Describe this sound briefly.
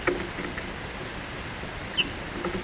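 House sparrows landing and moving about on a wooden fence post right beside the microphone.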